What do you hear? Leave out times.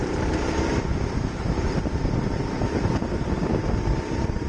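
Go-kart running flat out around an indoor track, heard from the driver's seat.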